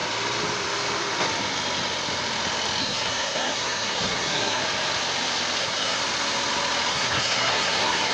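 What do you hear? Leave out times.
Diesel tractor engines running hard under a heavy pulling load, getting steadily louder. The Massey Ferguson 9500 is straining hard enough to lift its front wheels.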